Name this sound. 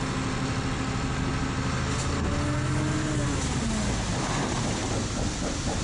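tipper truck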